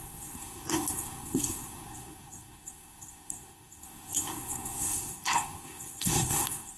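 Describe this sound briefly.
Wood-and-charcoal fire crackling under a pot of boiling water, with irregular pops and a few louder snaps.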